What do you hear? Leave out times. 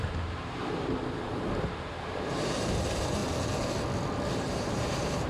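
Twin outboard motors running with the boat under way: a steady low engine hum under the rushing noise of the wake and wind.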